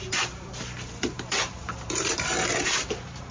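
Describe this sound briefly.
Steel bricklaying trowels working mortar and concrete blocks: scattered sharp clicks and knocks with short scrapes at irregular intervals.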